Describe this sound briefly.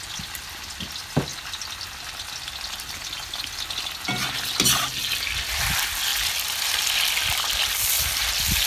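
Cubes of raw meat sizzling in hot oil in a cast-iron kazan over a charcoal fire, the first browning of the meat for plov.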